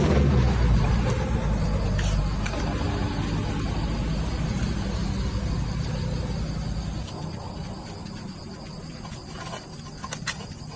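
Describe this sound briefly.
Crickets chirring steadily in the background.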